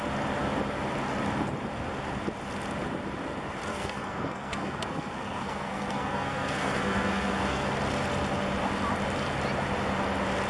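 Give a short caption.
Wind buffeting the microphone over a steady low engine hum from a large container ship's diesel propulsion.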